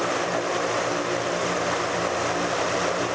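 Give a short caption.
Zeppelin NT airship's propeller engines running close by, a loud, steady drone.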